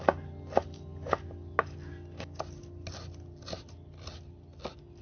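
Kitchen knife chopping shredded red cabbage on a wooden cutting board. Sharp chops come about two a second at first, then lighter and more frequent in the second half.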